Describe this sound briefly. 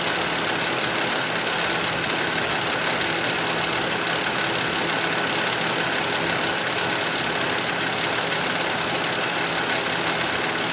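Cummins ISX15 inline-six diesel engine idling steadily, heard close up at the open engine bay.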